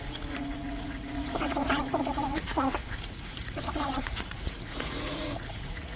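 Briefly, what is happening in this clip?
Bicycle tyre being pushed onto its rim by hand, the rubber scuffing against the rim.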